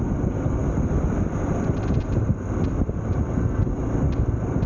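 Motorcycle riding at speed: a steady rush of wind on the microphone over the bike's engine noise.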